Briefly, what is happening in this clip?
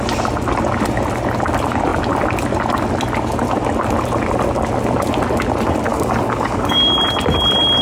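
A pot of fish-and-greens soup boiling steadily on the stove, a dense stream of small bubbling pops, with a steady low hum underneath.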